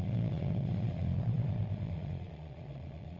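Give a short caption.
Subaru WRX's turbocharged flat-four engine running at low speed.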